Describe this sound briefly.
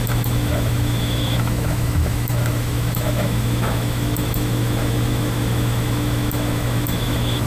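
Steady low hum and a thin high whine from a desktop computer, with scattered light clicks from its mouse or keys as the images are scrolled and changed.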